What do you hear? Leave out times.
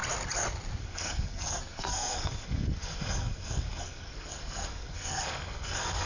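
Brushless RC buggy (3300kv 3652 motor, 60 A ESC, 3S LiPo) driving over grass and dirt: irregular bursts of motor and tyre noise as it accelerates, with many sharp clicks and knocks from the chassis bouncing.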